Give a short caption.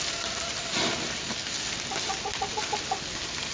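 Hamburger patties sizzling on a charcoal kettle grill, with a metal spatula clicking and scraping on the grate now and then.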